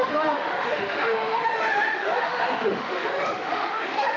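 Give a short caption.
Many voices talking at once: steady crowd chatter of party guests in a large room.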